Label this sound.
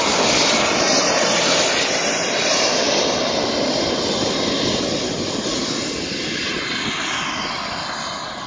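jet aircraft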